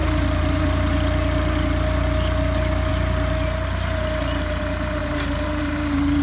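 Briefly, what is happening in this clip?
Farm tractor's diesel engine running steadily while pulling a tillage implement through soil.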